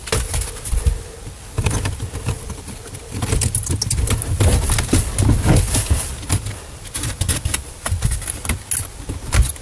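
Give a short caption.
Hands working on an opened laptop: scattered clicks, taps and rustles of plastic and metal parts as cables are routed through the chassis and the motherboard is laid into the base.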